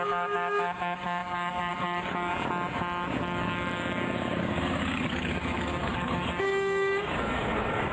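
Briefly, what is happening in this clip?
Lorries in a passing convoy sound their air horns over the noise of their diesel engines and tyres. The horns come in many separate blasts of several pitches.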